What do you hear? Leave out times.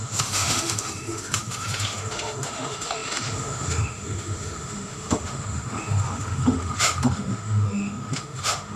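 Water boiling in a stainless steel pot while bean sprouts are blanched, with scattered clicks and knocks of a plastic slotted skimmer against the pot and splashes of water, over a steady low hum.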